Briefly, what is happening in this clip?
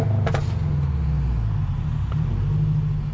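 Straight-piped Toyota GR86's 2.4-litre flat-four exhaust, heard from inside the cabin while driving.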